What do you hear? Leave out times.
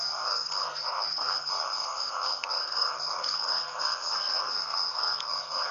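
Night insect chorus: a steady, high cricket trill with a lower, rapidly pulsing chorus beneath it, over a faint steady low hum.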